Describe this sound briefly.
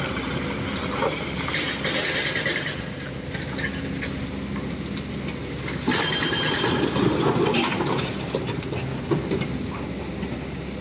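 Diesel excavator loading a dump truck: the engine runs steadily under load.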